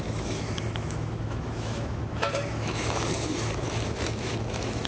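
Bark-based potting soil being poured into a high-fired clay pot: a gritty rustle with scattered small clicks, over a steady low hum.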